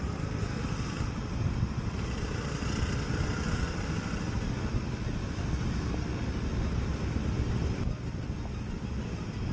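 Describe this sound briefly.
On-board sound of a Yamaha RXZ 135 two-stroke motorcycle being ridden: engine running under wind rush on the microphone.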